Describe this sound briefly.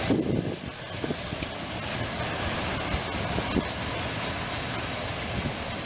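GE U11B diesel locomotive running as it hauls the freight train away, with wheels rumbling and knocking on the rails.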